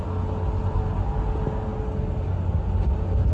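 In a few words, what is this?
urban ambience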